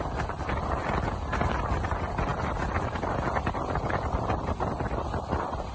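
Wind buffeting the phone's microphone over the steady rush of a small boat under way across calm water.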